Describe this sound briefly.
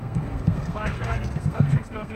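Skateboard on a wooden halfpipe ramp: low rumble and scattered knocks from the board.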